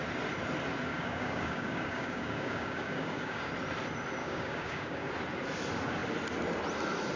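Steady running noise of an A9o passenger compartment coach rolling along the track, heard from inside the compartment, with a faint steady tone and a few faint high squeaks in the second half.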